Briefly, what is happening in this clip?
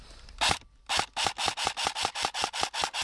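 Airsoft rifle firing.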